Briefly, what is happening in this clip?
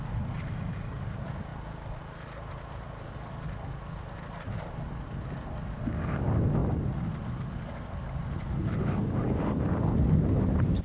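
Steady wind rush on the microphone and engine rumble from a vehicle moving along a road.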